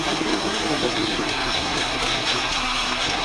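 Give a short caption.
Atlas metal lathe running steadily, a parting tool cutting off an inch-long piece of brass tube held in the spinning chuck.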